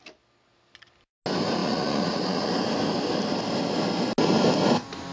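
Loud FM static hiss from the cassette player's speakers: the add-on USB/FM module is tuned to no station, at the bottom of the band. It switches on suddenly about one and a half seconds in, after a few faint clicks, and drops out for an instant near the end.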